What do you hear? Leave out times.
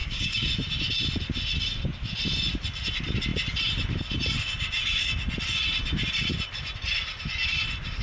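Massey Ferguson 8690 six-cylinder diesel tractor working a Väderstad Top Down TD 400 cultivator through stubble: the engine under load mixed with the scraping and rattling of the discs and tines in the soil, a rough low rumble that surges unevenly.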